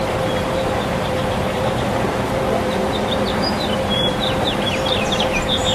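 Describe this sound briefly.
Outdoor ambience.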